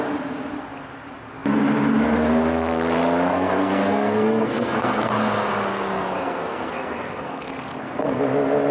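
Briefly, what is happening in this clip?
The flat-six engine of a RUF Porsche 911 running and being revved as the car moves slowly through a concrete parking garage, its pitch rising and falling in repeated swells. The sound breaks off abruptly several times.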